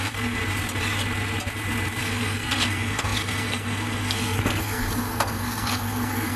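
Chopped vegetables and scrambled egg sizzling in oil in a metal wok while a spatula stirs and tosses them, with irregular scrapes and knocks of the spatula against the pan.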